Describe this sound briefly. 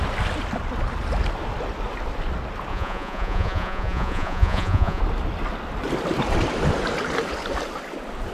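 Sea kayak being paddled through choppy water: paddle blades splashing in and out and water slapping against the hull in uneven surges. Wind gusting across the microphone adds a low rumble throughout.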